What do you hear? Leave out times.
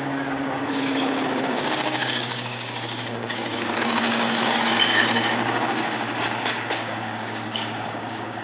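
Class 55 Deltic diesel locomotive D9009, with its twin Napier Deltic two-stroke engines, running past on its own.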